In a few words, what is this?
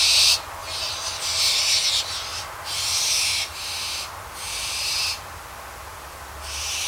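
barn owl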